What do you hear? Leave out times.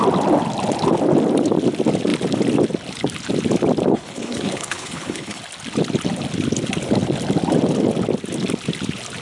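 Hot spring water trickling and running over rock, with irregular gusts of wind on the microphone.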